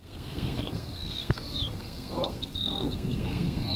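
Small birds singing in the background: a series of short, high whistles, several sliding down in pitch, over a steady low rumble.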